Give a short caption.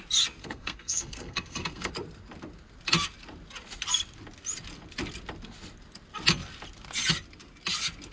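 Pliers working at a brass fitting on copper pipework: an irregular run of small metallic clicks, scrapes and knocks.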